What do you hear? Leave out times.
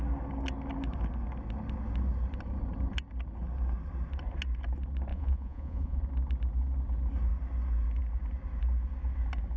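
Wind and road rumble on a handlebar-mounted camera as a bicycle rides along a street among car traffic, with scattered sharp knocks and rattles from bumps in the road.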